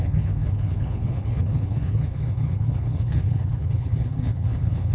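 Chevrolet Silverado pickup with long-tube headers and a Carven exhaust, running at low revs with a steady, deep rumble heard from inside the cab.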